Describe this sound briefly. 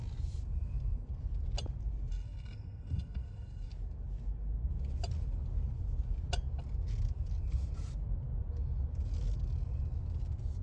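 Low, steady rumble of a car driving slowly in traffic, heard from inside its cabin, with a few faint clicks.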